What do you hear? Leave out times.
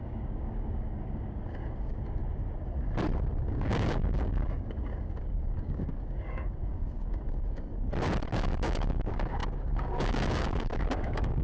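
A car crashing off the road, heard from a dashcam inside it. Loud road and wind noise runs throughout.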